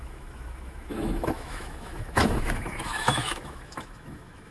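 A steady low road rumble inside a car. From about a second in it is broken by a loud rushing, crunching noise lasting a couple of seconds and loudest twice, as the car veers off the road into the snowbank.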